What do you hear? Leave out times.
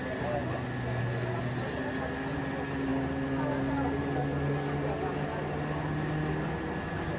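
Engine of an apron shuttle vehicle running as it drives.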